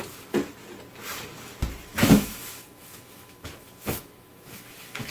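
Cardboard boxes being handled: a heavy boxed cat tree is pulled out of its shipping carton, with a run of thumps, knocks and cardboard scuffing, the loudest thump just over two seconds in.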